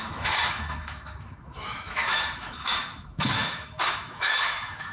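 A person breathing hard and fast mid-workout, about nine sharp breaths, while holding a loaded barbell between squat-clean reps. The loudest and deepest comes about three seconds in.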